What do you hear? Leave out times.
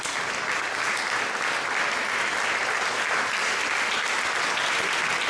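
Audience applauding steadily: dense clapping from a large crowd that holds at an even level.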